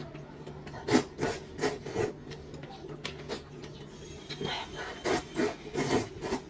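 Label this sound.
slurping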